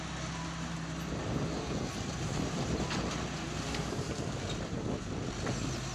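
Crawler bulldozer's diesel engine running under load as it pushes its blade through brush, the engine note wavering, with the clatter of the tracks and a few sharp snaps of breaking branches.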